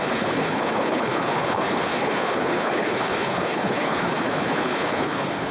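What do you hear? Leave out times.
Fast-flowing floodwater of an overflowing creek rushing over a submerged road and bridge: a steady, loud rush of water with no break.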